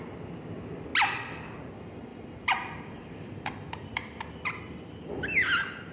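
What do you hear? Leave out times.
Rose-ringed parakeet calling.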